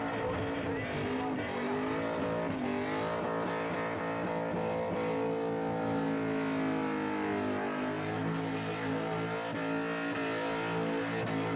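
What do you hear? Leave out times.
V8 Holden Commodore doing a burnout: the engine is held high in the revs with the rear tyres spinning and squealing. The revs drop and climb back several times.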